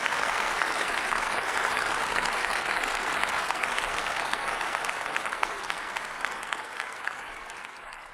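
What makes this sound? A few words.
audience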